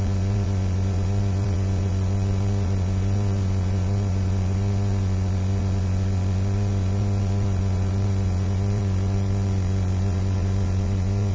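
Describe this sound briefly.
Steady low electrical hum with a buzz of evenly spaced overtones and a faint hiss, with nothing else happening: the empty soundtrack of a silent archive film transfer.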